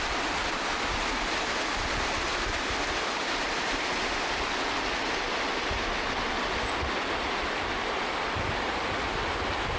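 Steady rushing of a flowing stream, even and unbroken, with faint uneven low rumbles underneath.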